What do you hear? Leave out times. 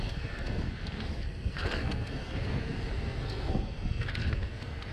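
Mountain bike riding fast down a rough dirt downhill trail: wind rushing over the microphone, with the tyres and the bike rattling and knocking over bumps again and again.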